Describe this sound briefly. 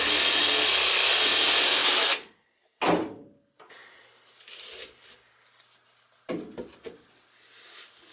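Reciprocating saw cutting through PVC drain pipe: two quick blips of the trigger.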